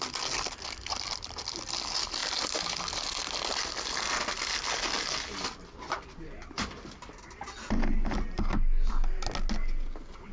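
Packaging being torn open and crinkled, a dense crackle of fine clicks for about six seconds. It is followed by a few sharp clicks and dull knocks of handling.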